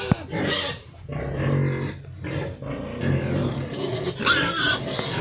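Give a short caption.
Young three-way crossbred gilt (Pietrain × Landrace × Large White) grunting in irregular bursts.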